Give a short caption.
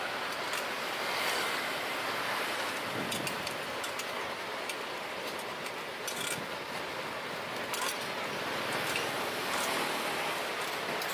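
Busy street-market noise: a steady din of mixed voices and traffic, with scattered sharp clinks throughout.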